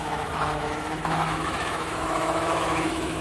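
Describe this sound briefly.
Vintage Bowser HO-scale PCC streetcar running laps on model railroad track: a steady low electric-motor hum with the rolling rattle of its wheels on the rails, running smoothly on its rebuilt drive.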